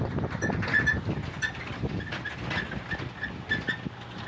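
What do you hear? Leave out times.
Utility boom truck driving along a road, heard from its open cargo bed: a steady engine and road drone, with loaded gear and aluminium ladders rattling and knocking throughout.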